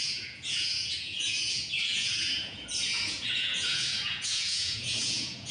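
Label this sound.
budgie chick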